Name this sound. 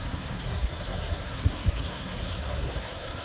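truck engine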